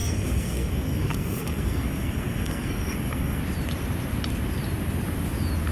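Dog eating dry kibble from a stainless steel bowl: scattered faint crunches and clicks of kibble against the steel, over a steady low rumble.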